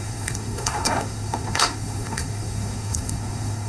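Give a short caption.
A few short sharp clicks and taps of plastic felt-tip markers being put down and picked up on a wooden tabletop.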